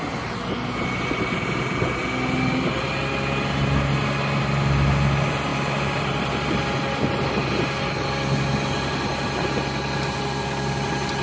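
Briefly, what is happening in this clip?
Diesel power pack of an ADDrive 16-axle self-propelled modular transporter running steadily as the transporter crawls along under a heavy module load. It is a constant engine hum with several steady, higher whining tones above it.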